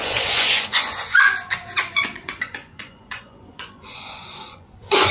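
A child coughing in breathy fits: a long rasping exhale at the start, then two sharp coughs near the end. In between, a run of small clicks and rubbing from the phone held against clothing.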